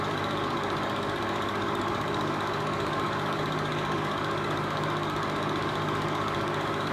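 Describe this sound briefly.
Film projector running during the transfer of a silent home-movie reel: a steady mechanical whir and drone with a pulsing hum.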